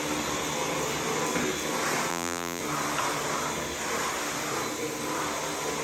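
Steady whirring hum of a household motor or fan. Over it, from about two seconds in, come soft, regular taps of a chef's knife chopping bell pepper on a plastic cutting board.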